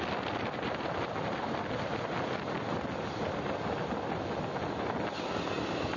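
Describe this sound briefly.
Wind rushing over the microphone of a moving motorcycle, with the motorcycle's engine running underneath.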